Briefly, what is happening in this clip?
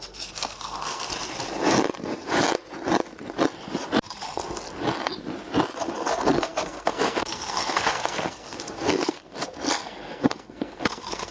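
Soft white ice and freezer frost being bitten and chewed, a dense, irregular run of crunches, bite after bite.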